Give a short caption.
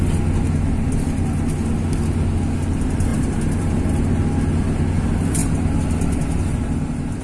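Coach bus under way: a steady drone of engine and road noise that holds constant.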